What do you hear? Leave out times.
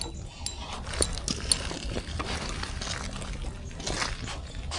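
Spinning rod and reel being handled: scattered small clicks and ticks from the reel and line, over a low steady rumble.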